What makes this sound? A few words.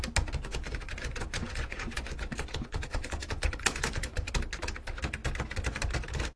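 clicking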